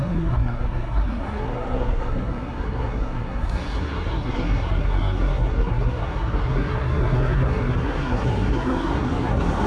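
City street traffic: road vehicles running and passing, with a steady low engine hum near the start and again from about six and a half seconds in.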